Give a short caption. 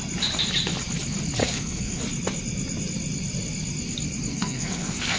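Crickets trilling steadily and high-pitched through the whole stretch. Over them come several sharp hits of badminton rackets striking a shuttlecock during a doubles rally, spaced irregularly.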